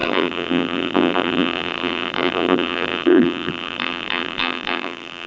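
Metal utensil scraping and clinking against a frying pan as food is stirred on the stove, with a louder knock a little past halfway and four quick taps near the end.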